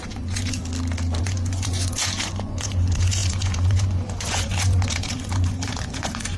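Foil-lined chocolate wafer wrapper crinkling and tearing as fingers peel it open: irregular crackles, a sharper one about one and a half seconds in and another near the end, over a low steady hum.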